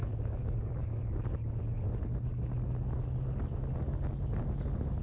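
Motorcycle riding at road speed: heavy wind buffeting the camera microphone over a steady engine drone. The engine note rises a little about two seconds in and eases back about a second and a half later.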